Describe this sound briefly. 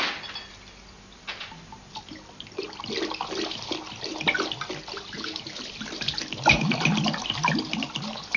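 Liquor splashing into a sink as bottles are emptied.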